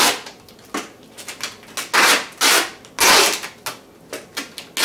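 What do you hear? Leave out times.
Adhesive tape pulled off its roll in more than twenty short, loud, crackling rips, with quieter rustling between them, as the tape is wound around an object.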